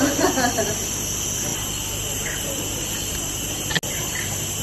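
Steady, high-pitched chorus of forest insects droning without a break. Faint voices in the first second, and a brief dropout with a click about four seconds in.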